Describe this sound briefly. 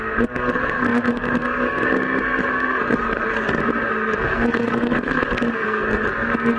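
Onboard sound of a Peugeot 208 R2 rally car's 1.6-litre four-cylinder engine at full effort on a gravel stage, its note rising and dropping again and again through gear changes, with a scatter of small knocks and rattles from the loose surface.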